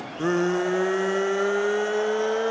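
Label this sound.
man's voice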